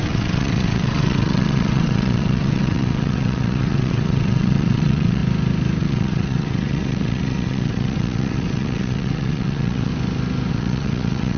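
Simplicity Coronet rear-engine riding mower running steadily while mowing grass, engine and cutting deck under load.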